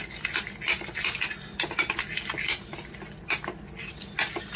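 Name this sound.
fork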